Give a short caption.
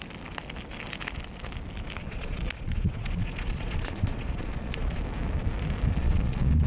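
Wind buffeting the microphone in gusts, with irregular crackling clicks throughout.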